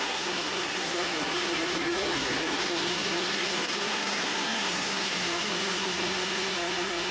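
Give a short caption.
iRobot Roomba e5 robot vacuum starting its cleaning run: after a brief quiet moment.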